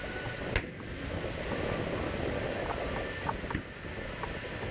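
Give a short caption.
Aerial fireworks shells bursting.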